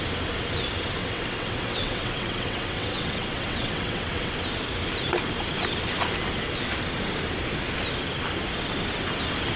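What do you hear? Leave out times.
Insects in a rice paddy.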